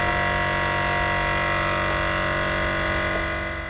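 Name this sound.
vacuum sealer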